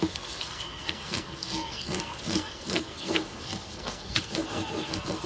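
A wax crayon rubbed back and forth on its side over paper laid on a plastic mesh bag, making a scratchy rubbing at about two strokes a second, as the mesh texture is transferred onto the paper.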